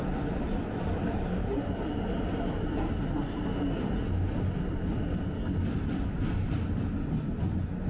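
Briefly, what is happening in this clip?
Inside an R160 New York subway car running through the tunnel: steady rumble of steel wheels on rail with a motor hum, and a high whine that comes and goes several times.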